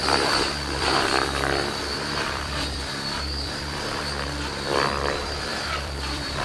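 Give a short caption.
Thunder Tiger E700 electric radio-control helicopter flying aerobatics: a steady high whine from the motor and drive, with repeated whooshes from the main rotor blades as it swings through manoeuvres.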